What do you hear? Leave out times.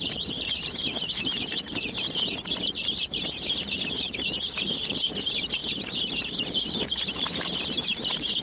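A large flock of baby chicks peeping nonstop, a dense chorus of many overlapping high, rapid cheeps.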